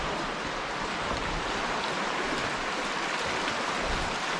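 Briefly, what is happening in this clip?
Steady rushing of flowing creek water around a kayak.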